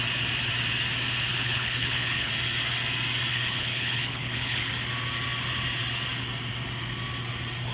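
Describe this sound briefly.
Battery-powered caulking gun motor running steadily as it pushes out a bead of urethane, dipping briefly a few times.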